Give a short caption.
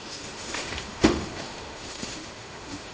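Keys jangling.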